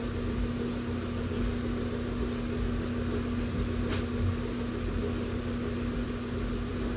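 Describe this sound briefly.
Large electric fan running steadily: an even rush of air with a constant motor hum.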